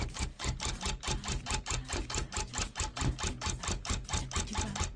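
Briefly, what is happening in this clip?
Electric tufting gun running, punching yarn into the backing cloth.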